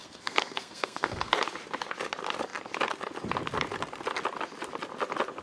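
Paper bag of frying batter mix crinkling and rustling as it is handled and tipped, powder pouring into a stainless steel bowl of cut potatoes, in many small irregular crackles.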